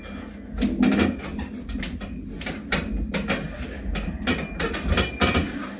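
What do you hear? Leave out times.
Light, irregular clicks and taps from a steel dip station taking a man's weight during bar dips, with a low room rumble underneath.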